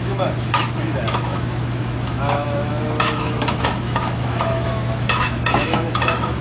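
Restaurant kitchen during plating: scattered clinks and clatter of utensils against plates and steel counters, over a steady low hum.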